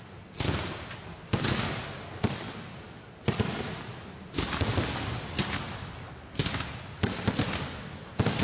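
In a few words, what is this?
fireworks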